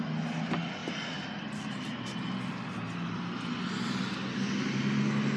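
Vehicle engine idling with a steady low hum, growing louder over the last couple of seconds, with a single sharp click about half a second in.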